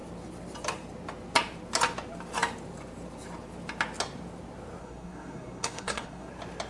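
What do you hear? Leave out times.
Irregular light clicks and taps of a motorcycle skid plate being handled and offered up under the bike, knocking against its mounts and fasteners as it is fitted back on.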